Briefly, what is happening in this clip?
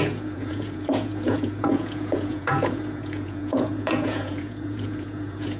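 A spatula stirring minced meat in a metal pot, with irregular knocks and scrapes against the pot and a steady low hum underneath. The meat is browning in oil and is stirred until its colour changes.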